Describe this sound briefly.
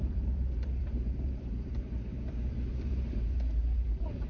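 Car driving, heard from inside the cabin: a steady low engine and road rumble.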